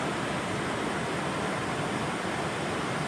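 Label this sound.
stream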